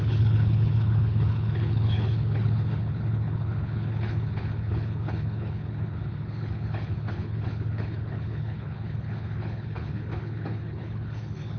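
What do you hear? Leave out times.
Pakistan Railways GEU-40 diesel-electric locomotive passing under power at the head of a heavy loaded coal train.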